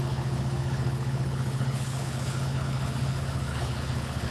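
Heavy engine idling steadily: a deep, even hum with a fast throb.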